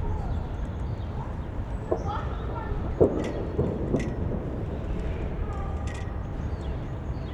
Berlin Marzahn, residential area, street ambience on a sunday afternoon, a flag pol squeaks, some distant voices
(SD702, AT BP4025)
Berlin, Germany, 22 January 2017